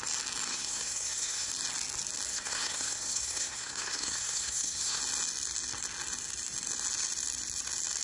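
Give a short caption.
Electric arc welding on steel: the arc sizzles and crackles steadily without a break.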